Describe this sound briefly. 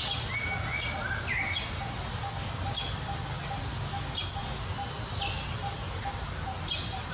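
Outdoor ambience of birds and insects: long runs of rapid, evenly repeated chirps come and go, with a few short rising whistles, over a steady low rumble.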